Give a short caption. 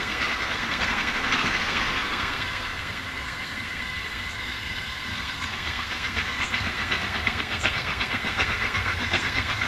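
Flying Scotsman, a Gresley A3 Pacific three-cylinder steam locomotive, working hard with a train up the line towards the listener, its exhaust beating rapidly and growing louder as it approaches.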